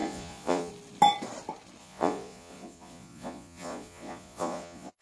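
Wooden spatula stirring and scraping a thick masala in a nonstick kadai, knocking against the pan about seven times at irregular intervals, some knocks ringing briefly. Under it the masala sizzles softly as it fries with a little water.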